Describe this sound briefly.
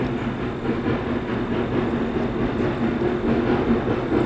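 A train approaching out of sight, its locomotive working and the sound growing steadily louder.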